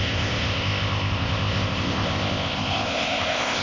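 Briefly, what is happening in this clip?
Engines of vintage military vehicles running as a convoy of Jeeps, a Humvee and a six-wheel army truck drives along, their engine notes rising and falling.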